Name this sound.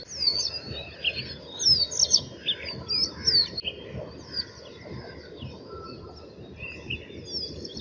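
bird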